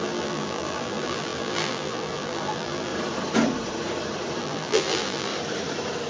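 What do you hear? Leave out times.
Metalworking machinery running with a steady hum, with a few sharp metal knocks.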